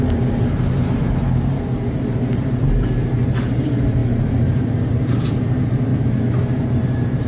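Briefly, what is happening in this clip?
Refrigerated display coolers humming steadily with a low tone.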